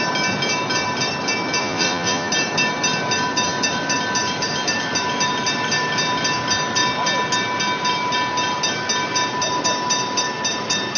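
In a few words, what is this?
crossing bell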